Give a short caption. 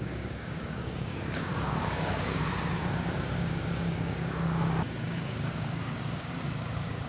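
Steady road traffic noise.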